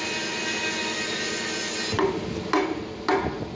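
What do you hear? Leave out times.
Hand hammer striking steel parts of an open gearbox, knocking a roller and shaft into the housing.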